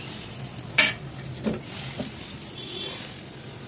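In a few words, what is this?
frying batter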